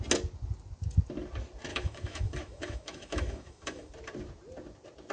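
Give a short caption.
Light, irregular metallic clicks and ticks as small screws on the top of a titanium wood stove are turned out by hand.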